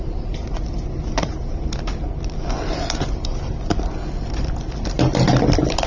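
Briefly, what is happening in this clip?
Plastic shrink wrap on a trading-card hobby box being cut with a utility knife and handled, crinkling, with a few sharp clicks.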